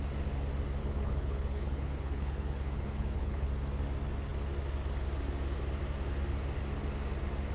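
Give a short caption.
Agusta A109 helicopter idling on the ground: a steady low rumble with a constant hum that neither rises nor falls.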